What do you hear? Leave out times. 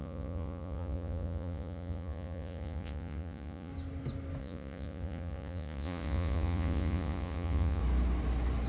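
Steady mechanical hum of motors and engines, changing abruptly several times.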